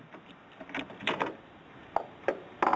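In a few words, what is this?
ratchet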